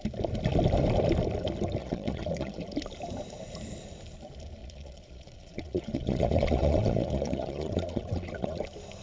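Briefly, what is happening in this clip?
A scuba diver breathing through a regulator, heard underwater: a short high hiss on each inhale.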